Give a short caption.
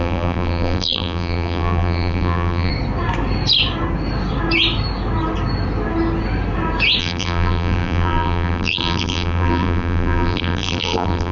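A small bird chirping.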